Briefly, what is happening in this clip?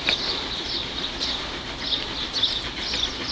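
Double Fairlie steam locomotive working uphill towards the station, its exhaust a fast, even chuffing that grows steadily louder as it approaches.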